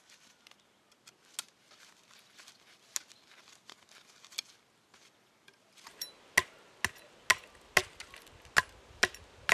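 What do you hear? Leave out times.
Kukri-style machete chopping and splitting wood in sharp strikes.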